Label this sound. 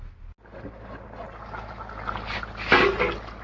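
boiling curry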